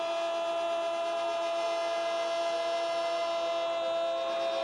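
A football commentator's drawn-out goal cry, one long note held steadily without a break.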